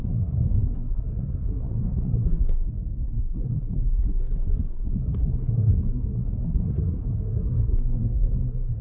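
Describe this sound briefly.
2022 Ford Focus with the 1.0 EcoBoost mild-hybrid three-cylinder engine, driving: a steady low rumble of engine and road, with a few faint clicks.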